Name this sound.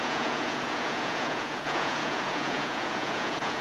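winding machine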